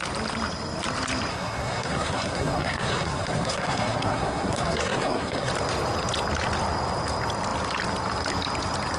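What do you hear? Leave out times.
Hands kneading raw chicken pieces in a wet spice marinade in a plastic basin: continuous squelching and sloshing, broken by many small irregular clicks and knocks.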